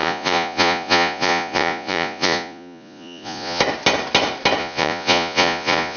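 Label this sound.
power hammer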